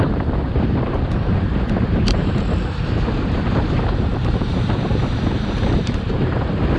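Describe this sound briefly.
Steady wind noise buffeting the microphone of an action camera riding along with a road cycling bunch at speed.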